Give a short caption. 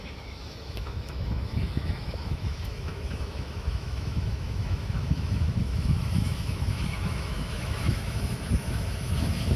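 Bulleid light pacific steam locomotive 34070 approaching and passing with its train of coaches, heard through heavy wind buffeting on the microphone.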